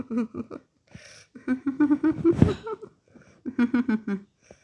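Speech: a person's voice speaking a narration line in short phrases, with short pauses between them.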